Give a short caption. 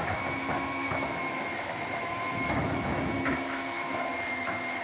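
Front-loader garbage truck's engine revving up with a high hydraulic pump whine, held steady.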